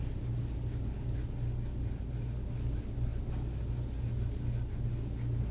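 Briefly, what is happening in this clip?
A steady low hum with a slight, even pulse, over faint scraping of a plastic massage tool drawn across oiled skin.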